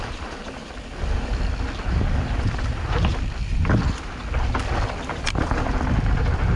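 Wind buffeting a bike-mounted camera's microphone while a mountain bike rolls fast down dirt singletrack, a loud uneven rumble from the tyres and the wind, dipping briefly about half a second in. Scattered sharp clicks and rattles from the bike come through over the rumble.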